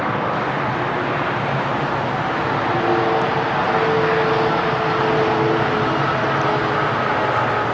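Boeing 777 freighter's GE90 engines as the jet touches down and rolls out on the runway: a steady rushing noise, with a faint humming tone coming in about two and a half seconds in.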